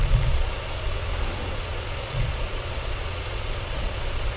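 Computer mouse clicking in short quick runs: about five clicks at the start and two more a little past two seconds in, as the raise size on an online poker bet slider is stepped up.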